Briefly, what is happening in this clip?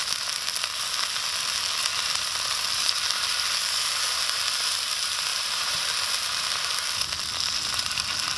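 Pork pieces sizzling in hot oil in a small cast-iron skillet, a steady frying hiss.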